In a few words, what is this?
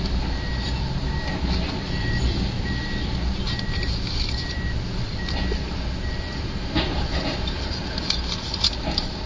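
excavator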